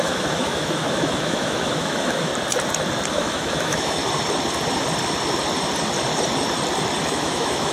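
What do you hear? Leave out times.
Shallow river water running over flat rocks.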